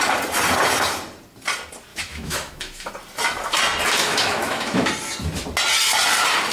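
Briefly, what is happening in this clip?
A coal shovel scraping and clattering as coal is shovelled from the stokehold floor into a steamship boiler's furnace, in three long bouts with short pauses between: the fire being laid to start the cold boiler.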